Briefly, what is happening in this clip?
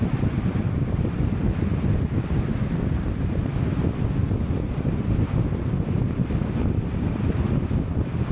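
Steady wind buffeting the microphone, over the rumble of a vehicle moving at highway speed.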